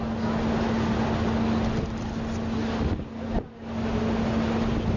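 A ship's engine droning steadily with one unchanging low tone, under wind buffeting the microphone and the rush of water along the hull. The wind noise drops away briefly a little past halfway.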